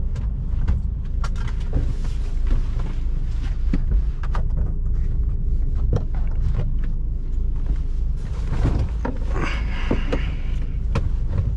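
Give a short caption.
DAF truck on the move: its diesel engine running steadily under a low rumble of road noise.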